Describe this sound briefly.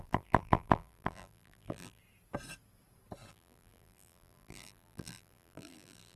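Steel cleaver chopping garlic on a thick round wooden chopping board. A few single knocks come first.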